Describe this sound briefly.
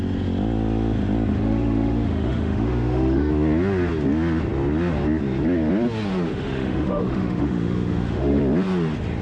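Honda CRF150R's four-stroke single-cylinder engine under hard riding: the engine note climbs and drops over and over as the rider accelerates and shifts gears.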